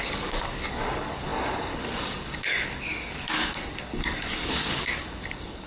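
Small plastic and metal parts of a tape-binder tying tool's head clicking and rustling as they are pressed together by hand, with a few sharp clicks about a second apart in the second half.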